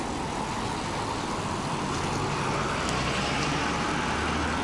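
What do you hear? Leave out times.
Riding noise on an e-bike with a geared hub motor.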